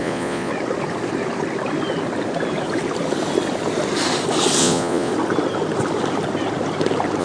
Vassar College, Raymond Avenue, Poughkeepsie, NY, USA - Vassar Farm, fresh snow, sunny afternoon, water trickling under thin ice downstream from beaver dam
Standing on a boardwalk above a stream and swampy area created by a beaver dam, thin ice with water trickling below